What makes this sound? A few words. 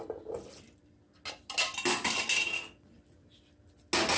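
pouring peas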